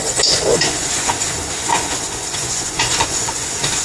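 Mustard seeds popping in hot sesame oil: scattered, irregular sharp pops over a faint sizzle, as the seeds start to splutter.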